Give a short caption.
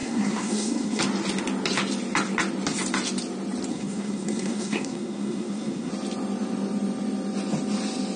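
A cat batting a dry ear of wheat around on a smooth floor.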